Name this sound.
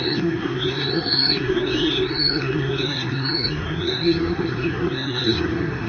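bald eagle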